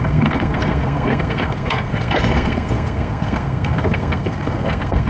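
Scattered clicks, taps and knocks of parts and tools being handled at a car's front end during reassembly, a louder knock about one and a half seconds in and another about four and a half seconds in, over a steady low hum.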